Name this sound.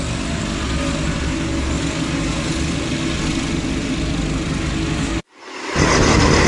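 go-kart engine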